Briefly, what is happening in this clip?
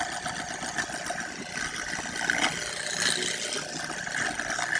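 Electric hand mixer running steadily on low speed, its beaters whirring through batter in a bowl, with beaters that are still hitting each other a little after being reseated.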